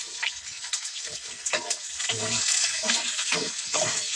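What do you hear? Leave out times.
Sliced onions and ginger sizzling in hot cooking oil in a pan, with a spatula stirring and knocking against the pan.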